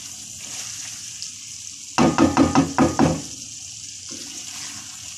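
Okra curry sizzling in a frying pan as a wooden spoon stirs it, with a quick run of about seven knocks of the spoon against the pan a little over one and a half seconds in. Near the end the sound cuts off to quiet room tone.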